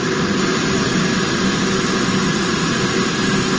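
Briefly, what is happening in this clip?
BR Standard Class 5 steam locomotive 73156 heard from the engine: a loud, steady roar and rumble with no distinct beats or breaks.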